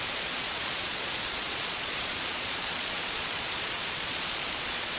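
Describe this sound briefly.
Loud, steady static hiss like white noise, strongest in the high end, with no voices or other sounds heard through it.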